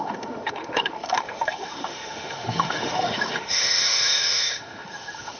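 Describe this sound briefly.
Scuba diver breathing through a regulator underwater.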